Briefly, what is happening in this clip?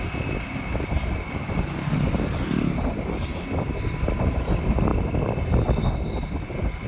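Riding a motorcycle on the road: gusty wind noise on the microphone mixed with the bike's engine and tyre noise, with a thin steady high whine in the background.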